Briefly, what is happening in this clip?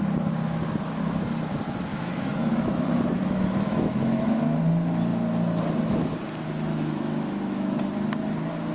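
Ferrari F430 Spider's V8 running at low revs as the car pulls away on light throttle, its note stepping up and down a little but never floored.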